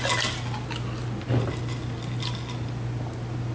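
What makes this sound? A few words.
glass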